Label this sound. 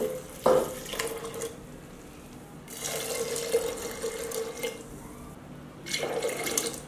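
pouring water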